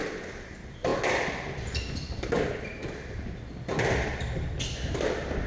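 Squash rally: the rubber ball struck by rackets and hitting the court walls, sharp echoing smacks about once every second or so, around five in all, the loudest about two and a half seconds in.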